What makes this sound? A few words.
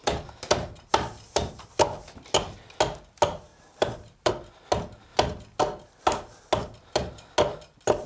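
axe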